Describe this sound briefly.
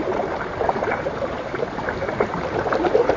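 River water over a salmon spawning bed.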